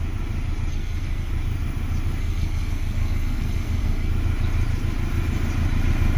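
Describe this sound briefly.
CC206 diesel-electric locomotive hauling a passenger train around a sharp curve.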